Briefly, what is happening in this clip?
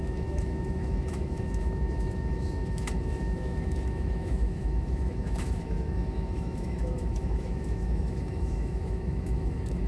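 Cabin noise of an Airbus A320 taxiing: a steady low rumble from the idling engines and the rolling airframe, with a few steady whining tones over it.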